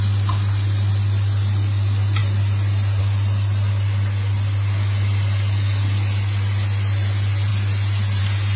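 Diced guanciale sizzling gently as it browns in a frying pan, a steady even hiss. Under it runs a steady low hum, the loudest part of the sound.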